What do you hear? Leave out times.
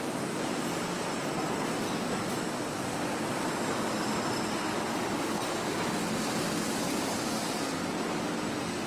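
Steady, continuous urban background noise, an even rushing rumble with no distinct events.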